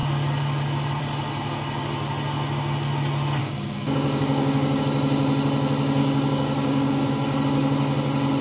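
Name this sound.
lathe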